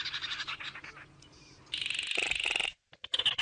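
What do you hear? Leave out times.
Baillon's crake calling.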